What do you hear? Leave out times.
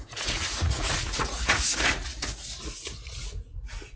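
Paper rustling and rubbing in irregular scratchy strokes.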